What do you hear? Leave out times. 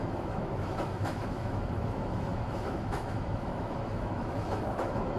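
Passenger train running along the line, with a steady rumble and clatter of wheels on the rails.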